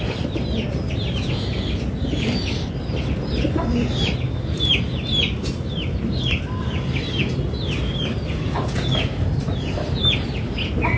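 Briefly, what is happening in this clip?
Small birds peeping steadily.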